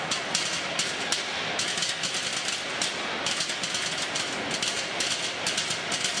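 Drumline drumming on trash cans: a fast, dense, unbroken stream of stick hits.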